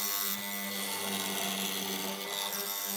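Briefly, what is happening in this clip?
Benchtop hollow-chisel mortiser running with a steady motor hum, its chisel and auger boring into pine now and then.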